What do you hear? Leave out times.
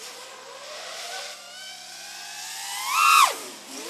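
4-inch quadcopter's Emax RS2205 2600kv brushless motors spinning DAL T4045 bullnose tri-blade props, whining as the throttle is punched.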